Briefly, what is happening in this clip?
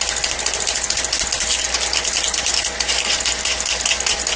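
A small metal blade shaving curls off a bar of sweet chocolate into a glass bowl.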